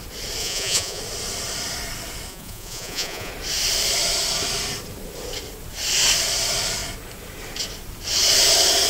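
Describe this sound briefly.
Pen drawing long strokes across a sheet of paper.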